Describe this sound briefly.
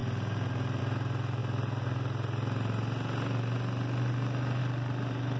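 Engine of a small vehicle running at a steady, unchanging pitch while travelling slowly.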